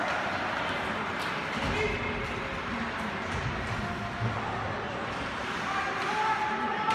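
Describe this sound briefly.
Ice hockey game in play: voices of players and spectators calling out across the rink, with several sharp knocks of puck and sticks against the boards.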